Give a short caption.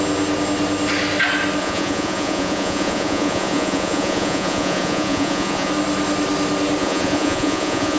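CNC router spindle with an up-shear cutter machining cherry, pocketing out material: a steady whine over the hiss of cutting and chips, with a few sharp knocks along the way.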